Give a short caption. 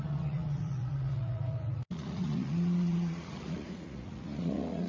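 Modified Maruti Suzuki Zen engines with custom aftermarket exhausts being revved in place, the exhaust note rising and falling over and over.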